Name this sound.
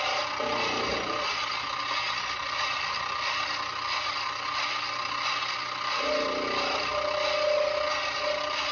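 milling machine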